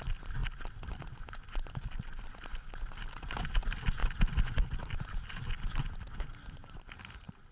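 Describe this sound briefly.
Mountain bike riding fast down a rocky trail.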